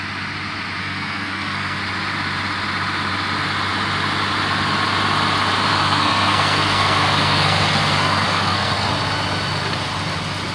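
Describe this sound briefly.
John Deere 9410R four-wheel-drive tractor working ground with a tillage tool, its diesel engine running under load with a broad rumble and hiss.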